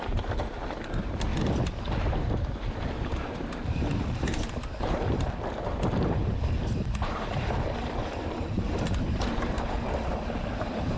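Mountain bike riding along a dirt trail, with wind buffeting the helmet or chest camera's microphone. Under the steady, bass-heavy rush come many scattered clicks and rattles from the tyres and bike.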